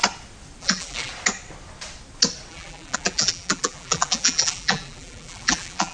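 Irregular sharp clicks, a few spaced apart and then a quick run of them in the second half, like keys being typed on a keyboard.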